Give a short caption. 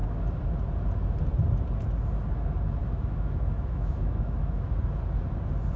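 Steady low rumble of road and engine noise inside a car cruising at freeway speed.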